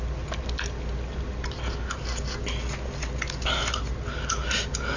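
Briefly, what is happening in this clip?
A person chewing and biting food close to the microphone: soft wet clicks and crunches.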